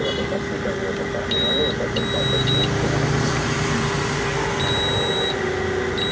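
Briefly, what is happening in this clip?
Multimeter in continuity mode giving a handful of high-pitched beeps, short and longer, as its probes touch points on a TV circuit board; each beep marks a connection between the probed points.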